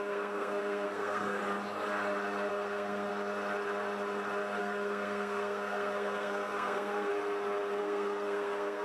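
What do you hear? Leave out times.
CNC router spindle running a milling bit through an andesite stone slab under water coolant: a steady, loud motor whine with gritty grinding of the stone.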